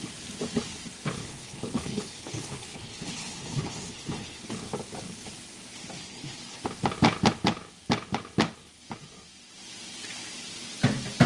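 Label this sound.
frying food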